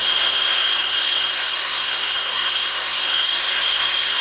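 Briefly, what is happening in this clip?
Cordless electric drill running steadily, spinning a brass .223 case chucked in it while an 11/64-inch bit is pressed into the flash hole to bore it out.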